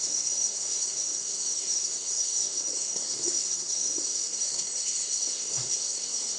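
Kitchen faucet's pull-down spray head running steadily, its streams of water hissing over wet hair and into the sink.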